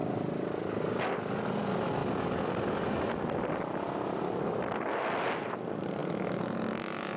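Motorcycles running on the move, with a steady rush of road and wind noise and a louder swell of noise about four and a half seconds in.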